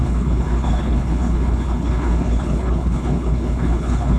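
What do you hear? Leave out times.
Steady low rumble of a train running along the track, from a cab-view video played through a screen's speaker and picked up by a phone.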